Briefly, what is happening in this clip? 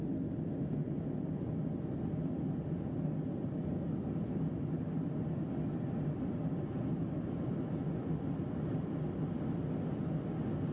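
Steady cabin roar of a Boeing 747-400 at cruise, heard from a window seat over the wing. It is a constant, deep rush of engine noise from its General Electric turbofans and air streaming past the fuselage, with a faint high whine above it.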